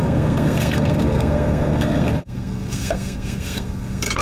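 Light kitchen handling noises of a knife and food on a wooden cutting board over a steady low background hum, with a small knock a little after three seconds and a sharper clatter near the end. The background drops abruptly about halfway through.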